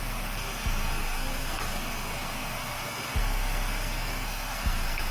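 Steady whir of an Ender 3D printer's cooling fans while it sits idle with the bed heating, with a few soft low thumps and two faint clicks.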